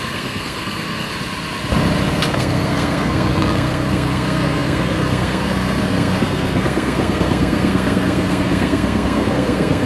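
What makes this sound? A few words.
jumping-jack rammer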